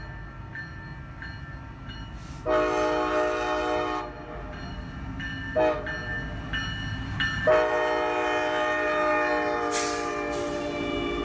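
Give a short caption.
Union Pacific diesel freight locomotive's multi-chime air horn sounding a series of long and short blasts as the train approaches, the last one long and loud as it nears. A steady diesel rumble builds underneath as the train draws close.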